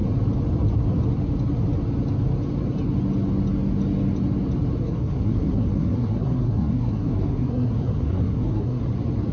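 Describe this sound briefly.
Car being driven along the road: a steady low rumble of engine and tyre noise.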